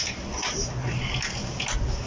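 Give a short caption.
HP Smart Tank 515 inkjet printer running its mechanism after a restarted print job: irregular clicks and clatters from the carriage and gears over a faint motor hum.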